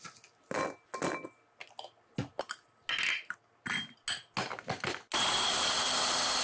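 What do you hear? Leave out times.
Kitchen prep sounds: a run of sharp taps and clicks from food, utensils and containers handled on a wooden cutting board and a glass bowl.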